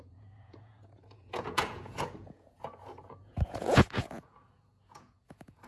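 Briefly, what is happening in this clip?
Handling noises: irregular clicks, knocks and rustling as a die-cast Lionel O scale freight car and its clear plastic packaging tray are moved about on a wooden table.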